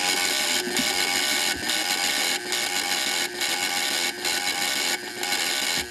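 An electromechanical relay sequencer running: a loud, dense mechanical clatter of relays switching, starting abruptly, with short breaks about every second.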